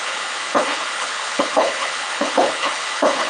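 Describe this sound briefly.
Santoku kitchen knife chopping parsley on a wooden cutting board: about a dozen irregular knocks of the blade against the board as it rocks and chops.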